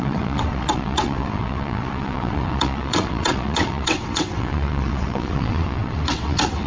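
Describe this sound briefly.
Claw hammer driving a nail into a softwood board: two single taps.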